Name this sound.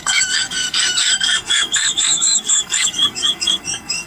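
chirping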